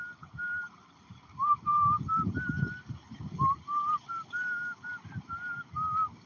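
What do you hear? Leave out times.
A man whistling a tune as a steady string of short notes stepping up and down.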